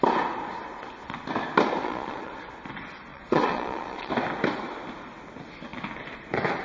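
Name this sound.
tennis racket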